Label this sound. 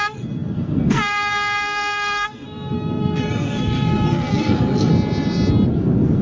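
air horn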